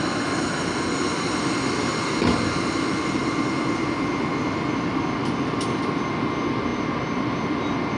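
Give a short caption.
Amtrak ACS-64 electric locomotive standing at the platform.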